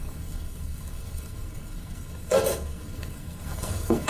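Wooden spatula stirring a thick moong dal mixture in hot ghee in a pot, with a faint sizzle over a low steady hum. A short sharp scrape comes about halfway through, and a couple of clicks come near the end.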